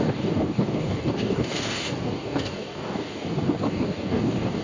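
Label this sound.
train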